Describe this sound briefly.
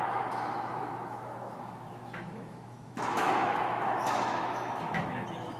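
Racquetball rally.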